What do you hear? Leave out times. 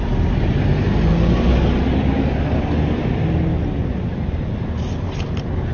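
Steady rumble of motor traffic.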